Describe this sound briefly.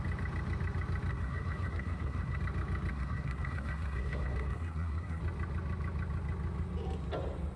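LPG forklift engine running as the forklift drives with a load on its forks.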